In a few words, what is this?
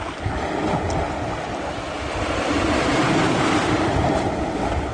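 sea waves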